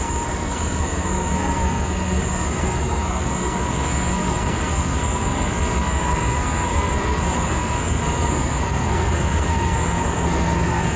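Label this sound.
diesel locomotive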